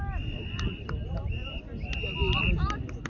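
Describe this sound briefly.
Children and adults calling and talking across an outdoor rugby pitch, with a few sharp knocks.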